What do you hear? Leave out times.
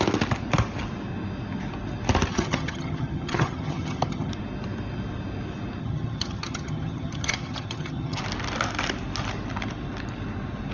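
Cardboard food box being opened and thin plastic film crinkling as it is peeled off the food tray, in several short bursts with pauses between.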